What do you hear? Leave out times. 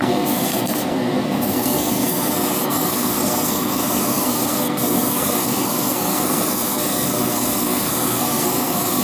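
Airbrush spraying a flow coat of clear thinned with reducer onto a plastic model car body: a long, steady hiss of spray over a steady mechanical hum.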